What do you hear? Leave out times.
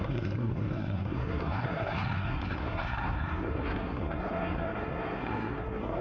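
Lockheed Martin F-35C's single Pratt & Whitney F135 turbofan running loud as the jet flies low with gear down and climbs away in afterburner.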